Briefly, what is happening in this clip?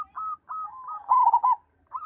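Local-strain zebra dove (perkutut) singing: phrases of rapid, clipped coo notes at about one pitch, several ending on a lower note, repeated with short pauses between them.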